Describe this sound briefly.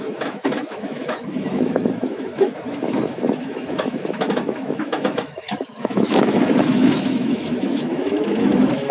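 Engine and cabin noise inside a small minivan moving slowly while being steered, with clicks.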